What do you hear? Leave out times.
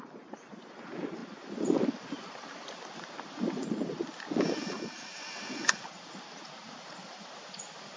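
Wind buffeting the microphone in irregular gusts.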